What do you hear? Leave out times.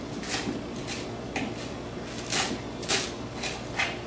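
A knife chopping cilantro.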